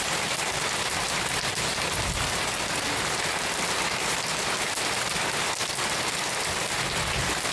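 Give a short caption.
Steady rain falling into a shallow puddle on wet ground, drops splashing on the water surface in a dense, even hiss. A few brief low rumbles rise and fade along the way.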